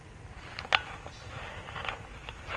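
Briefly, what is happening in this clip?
Irregular light taps and clicks, about a dozen, several leaving a short ringing tone.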